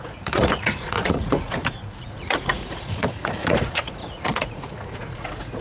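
A van's rear cargo doors being unlatched and swung open: a string of sharp metallic clicks and clunks from the handle, latches and hinges, the loudest about a half and three and a half seconds in.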